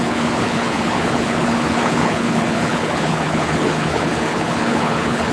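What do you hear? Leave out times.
Motorboat under way, heard from inside its enclosed cabin: a steady rush of water and wind over a low, even engine hum.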